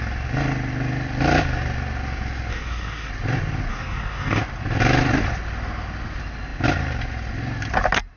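Yamaha Ténéré 700's parallel-twin engine running at steady low revs on a rough dirt trail, with several short loud rattling bursts as the bike rides over bumps. The engine sound drops away sharply near the end.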